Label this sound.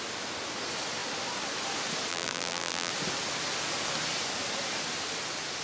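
ambience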